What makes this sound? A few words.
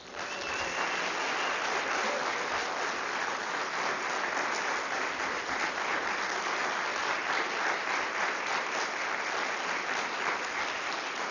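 applause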